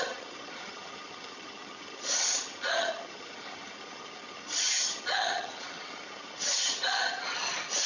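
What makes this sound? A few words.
breathing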